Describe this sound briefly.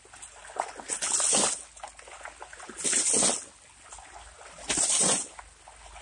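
Bucketfuls of river water thrown by hand onto gravel and a gold sluice carpet, washing the gold-bearing material.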